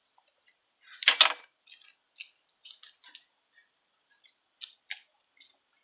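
A goat feeding on shaved carrots from a plastic feeder bucket: scattered small crunches and clicks, with one loud knocking clatter about a second in.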